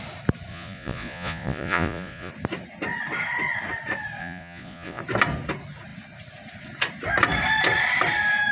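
A rooster crowing twice, first about three seconds in and again, louder, near the end, each crow lasting a second or so. Sharp clicks and knocks of hand tools sound between and under the crows.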